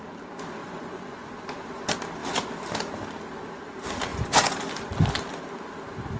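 Packaging and fabric rustling and crinkling as a folded top is unwrapped and pulled out by hand: a run of crackles starting about two seconds in, loudest a little past the middle, with a soft thump just after.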